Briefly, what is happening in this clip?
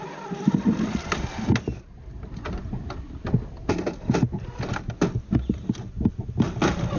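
Axial SCX10 II Jeep Wrangler RC crawler climbing rock, its electric motor and gears whining.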